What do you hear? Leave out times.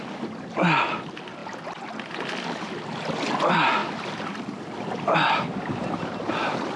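Wind and sea water washing against a fishing kayak's hull as it is pulled along by a hooked fish.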